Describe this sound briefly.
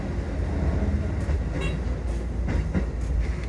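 Kotoden Kotohira Line electric train running, heard from inside the cab.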